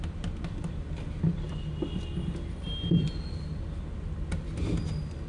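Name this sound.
handling noise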